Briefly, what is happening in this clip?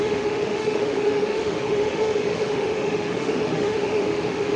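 81-725.1 'Baltiets' metro train standing at the platform with a steady electrical hum.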